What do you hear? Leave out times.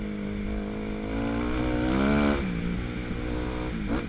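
2006 Kawasaki KX250F's single-cylinder four-stroke engine under way on a dirt trail, its pitch rising and falling again and again as the throttle is opened and closed.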